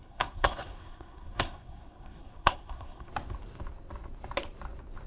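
Lenovo IdeaPad G50-70 laptop keyboard being pressed down into its frame by hand: a string of irregular sharp plastic clicks as it is seated and its keys are pushed.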